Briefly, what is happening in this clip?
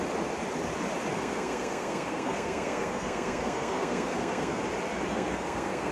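Creek rapids rushing steadily over rocks, close by.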